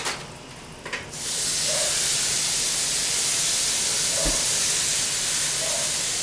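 A few light knocks, then a kitchen faucet running in a steady hiss, turned on about one and a half seconds in and shut off near the end, as water is drawn to thin the browning roux.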